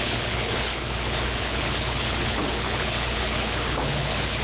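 Woodshop machinery, a bandsaw with dust collection, running with a steady, even rushing noise and a faint low hum. No wood is being fed through the blade.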